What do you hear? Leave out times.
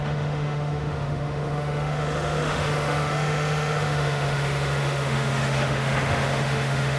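Crawler bulldozer's diesel engine working under load, its pitch sagging briefly several times as it pushes earth and rock.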